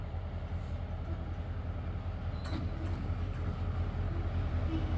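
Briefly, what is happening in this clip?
SŽ class 664 diesel locomotive approaching slowly at the head of a freight train, its low engine drone growing steadily louder as it nears.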